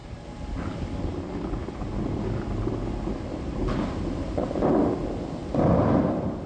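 Bellagio fountain jets firing over a steady rush and rumble of falling water, with two loud bursts of rushing spray about four and a half and five and a half seconds in as tall columns of water shoot up.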